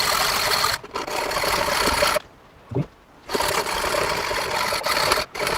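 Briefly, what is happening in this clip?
Hacksaw cutting through a protruding M8 stainless steel bolt: quiet, even back-and-forth sawing strokes of the blade on metal, broken by several short pauses.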